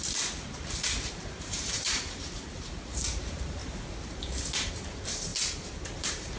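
Fresh curly kale being torn apart by hand, leaves stripped off the stalks: about seven short, crisp tearing and snapping sounds, spaced roughly a second apart.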